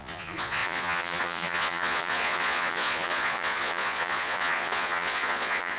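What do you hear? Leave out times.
Audience applauding.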